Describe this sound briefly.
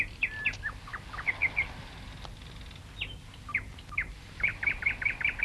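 Small songbirds chirping, in scattered bursts of short bright notes and quick trills of several evenly spaced chirps, over a low steady hum.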